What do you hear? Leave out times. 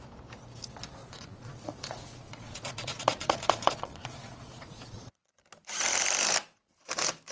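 Hands-on plumbing work on plastic drain pipe and fittings: scattered clicks, taps and knocks over a low steady hum.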